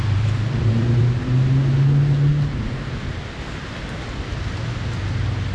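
A motor vehicle's engine running close by as a low hum. Its pitch steps up about one and a half seconds in, and it fades after about three seconds, over a steady outdoor street noise.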